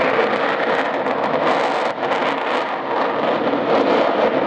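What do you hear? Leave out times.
Stromboli volcano in a sustained strombolian eruption: gas and lava jetting from the vent as a loud, steady rushing noise, with many small crackles scattered through it.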